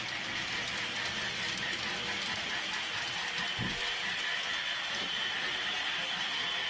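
HO-scale model trains running on the layout: a steady whir of small motors with a faint high whine and light irregular clicking of wheels and gears over the track, and one short low thump about three and a half seconds in.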